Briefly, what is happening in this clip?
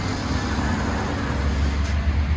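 Steady low rumble of nearby road traffic and running vehicle engines, with a constant hiss over it.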